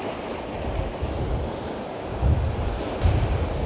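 Sea surf washing against a rocky shore, a steady hiss, with wind buffeting the microphone in low rumbling gusts that grow heavier in the second half.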